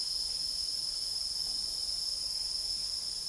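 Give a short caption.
Steady chorus of tropical forest insects: several continuous high-pitched drones layered together, one of them faintly pulsing.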